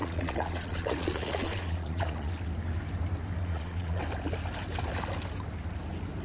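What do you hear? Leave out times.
River current lapping and trickling around the camera at the water's surface, over a steady low rumble.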